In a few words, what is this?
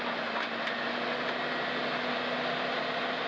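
tractor engine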